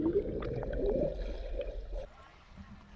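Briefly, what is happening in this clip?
Children jumping and splashing into a swimming pool.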